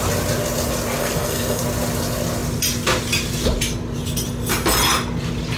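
Metal kitchen utensils and cookware clinking: a few sharp clinks about two and a half seconds in, then a longer clatter about four and a half seconds in, over a steady low hum.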